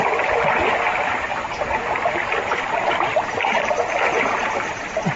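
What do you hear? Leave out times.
Water splashing and lapping around a wooden canoe as it is paddled slowly through swamp water.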